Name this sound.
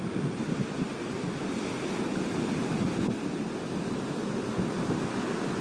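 ocean waves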